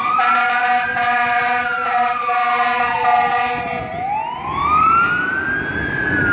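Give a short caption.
Fire truck siren wailing.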